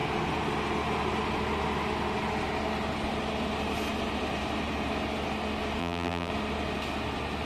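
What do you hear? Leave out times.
Asphalt paver finisher's diesel engine running steadily, a constant drone, with a few faint clicks.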